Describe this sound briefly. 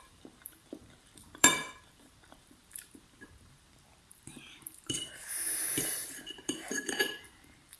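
Metal fork clinking and scraping on a ceramic plate while twirling noodles.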